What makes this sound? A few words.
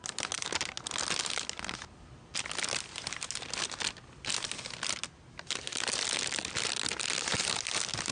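cellophane wrap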